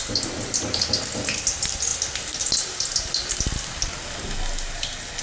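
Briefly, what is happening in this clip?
Spinach pakoras of gram-flour batter deep-frying in hot oil in a steel kadhai: a steady crackling sizzle of many small pops.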